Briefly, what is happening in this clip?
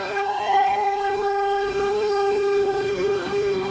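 Auto-feeding CNC wood router running while it unloads the cut panels: a loud, steady whine that holds one pitch throughout.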